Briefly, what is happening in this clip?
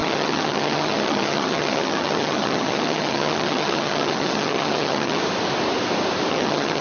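Steady rush of falling water from Lower Yosemite Fall, an even hiss with no other events.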